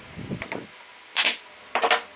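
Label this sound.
knock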